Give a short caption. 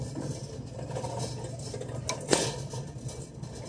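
Metal shopping cart rolling across a smooth store floor over a steady low rumble, its wire frame rattling with scattered clicks and clanks.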